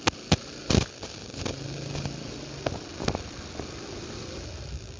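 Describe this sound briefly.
Honda CB150R's single-cylinder engine running at low speed.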